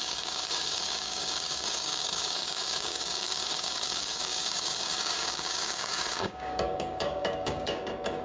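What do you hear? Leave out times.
Stick (MMA) welding with a rutile RR12 electrode at 120 amps: the arc crackles and sizzles steadily as a fillet weld is run on a steel T-joint.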